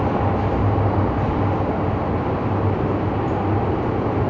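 Steady running noise inside an MTR Island Line M-Train car moving through a tunnel: wheels on the rails with a low hum, plus a couple of faint clicks near the end.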